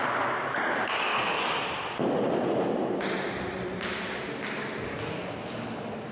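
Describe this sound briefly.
Table tennis rally: the celluloid ball clicks off the bats and the table again and again at an uneven pace. Each hit rings on in a large, echoing hall.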